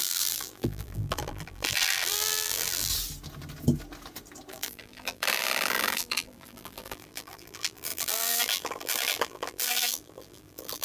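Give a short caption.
Power drill-driver running in several short bursts, its pitch rising as it spins up, driving screws to fasten kitchen cabinet units together and to their wall brackets. Short knocks and clatter of parts being handled come in between.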